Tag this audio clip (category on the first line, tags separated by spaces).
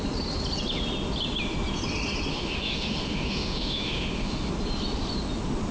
Soundscapes > Nature
natural-soundscape artistic-intervention phenological-recording alice-holt-forest soundscape sound-installation Dendrophone raspberry-pi field-recording nature data-to-sound weather-data modified-soundscape